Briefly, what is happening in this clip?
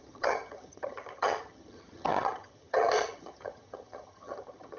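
Socket wrench working the axle nut of an electric unicycle's hub motor.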